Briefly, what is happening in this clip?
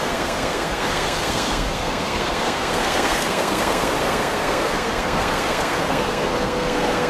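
Steady rush of waves and boat wakes, with the hum of passing outboard-powered boats.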